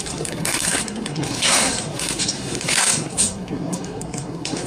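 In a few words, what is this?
plastic wrapper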